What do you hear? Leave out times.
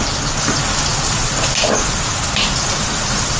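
Oil sizzling steadily as mushrooms deep-fry in a wok, with four sharp knife taps on a cutting board as tempeh is sliced.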